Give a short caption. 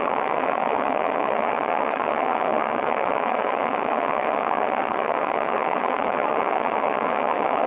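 Small waterfall on a rocky stream, water splashing steadily over the rocks into a shallow pool.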